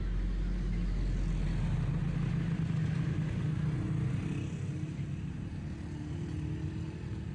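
Passing road traffic: a motor vehicle's engine rumble that swells over the first few seconds and then slowly fades as it goes by.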